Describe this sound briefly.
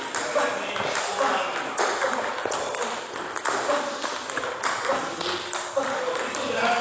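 Table tennis balls being struck by paddles and bouncing on the table in quick succession during practice hitting, a steady stream of sharp clicks with brief lulls a few times.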